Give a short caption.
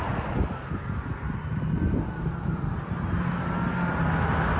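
Ambulance siren wailing.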